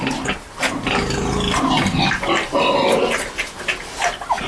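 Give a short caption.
Several domestic pigs grunting, short irregular grunts following one another closely.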